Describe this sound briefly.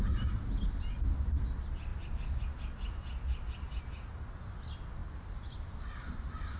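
Birds calling.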